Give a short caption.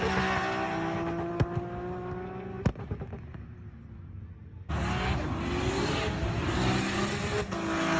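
Nissan GT-R cars at full throttle on a race track, engine note rising in pitch through the gears as they run past. There are two such runs.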